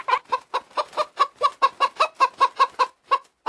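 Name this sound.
chicken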